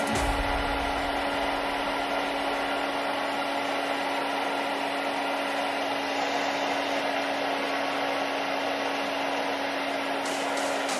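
Electric fan motor running steadily, a constant hum over a rush of blown air, winding down near the end.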